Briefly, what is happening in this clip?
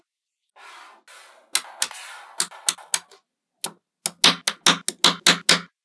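Small magnetic balls clicking and snapping together in quick clusters of sharp clicks as they are handled and pressed into place, with softer rustling and rattling between the clusters.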